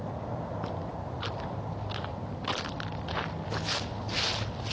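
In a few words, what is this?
footsteps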